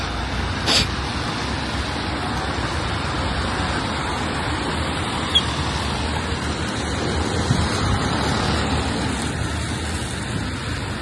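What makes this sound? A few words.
traffic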